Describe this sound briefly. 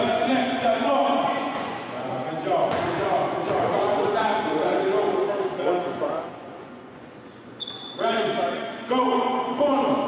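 Basketballs bouncing on a hardwood gym floor amid indistinct voices, echoing in a large hall.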